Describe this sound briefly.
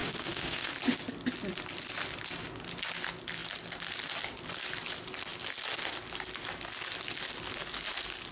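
Plastic packaging crinkling and rustling in irregular crackles as hands unwrap a bundle of small plastic bags of diamond-painting drills.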